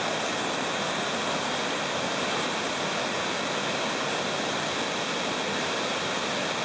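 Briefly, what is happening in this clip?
South Umpqua Falls: river water rushing over wide, sloping bedrock ledges into a pool.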